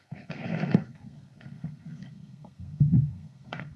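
Turntable tonearm lowered onto a spinning 45 rpm vinyl single: a burst of handling noise ending in a thump as the stylus lands just before a second in, then a steady low hum from the lead-in groove with scattered clicks and another low thump about three seconds in.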